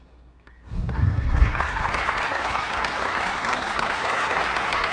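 Audience applauding. It starts suddenly about a second in and holds steady.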